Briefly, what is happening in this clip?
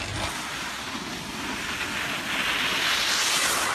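Salomon skis sliding and scraping over groomed snow on a downhill run, with wind rushing over the microphone.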